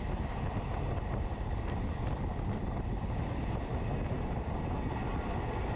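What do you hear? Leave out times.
Passenger train running steadily at speed, heard from an open coach doorway: the continuous rumble and rattle of the coaches' wheels on the track.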